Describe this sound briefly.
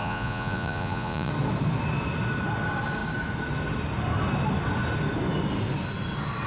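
MBTA Red Line subway train pulling away into a curved tunnel, its wheels squealing in several steady high tones over a low rumble.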